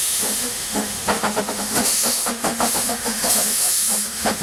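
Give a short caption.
Two narrow-gauge steam locomotives, one a single Fairlie, blowing off steam.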